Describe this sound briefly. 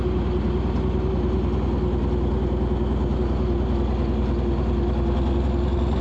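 Caterpillar 977 crawler loader's diesel engine running.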